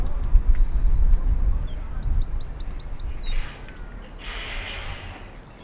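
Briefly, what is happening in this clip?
Wind rumbling on the microphone.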